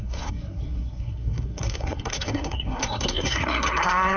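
A cow mooing once, a long call near the end that rises and falls slightly in pitch, over a run of light clicks and clinks.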